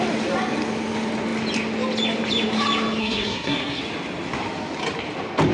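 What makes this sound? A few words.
car door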